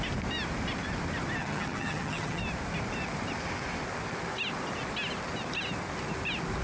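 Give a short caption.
Small birds chirping in many short, high calls over a steady low rumble from a slowly moving train.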